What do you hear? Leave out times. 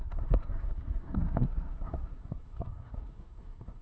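Mountain bike clattering down a rough, rocky singletrack: irregular knocks and rattles as the wheels hit rocks and bumps, over a steady low rumble of tyres on dirt.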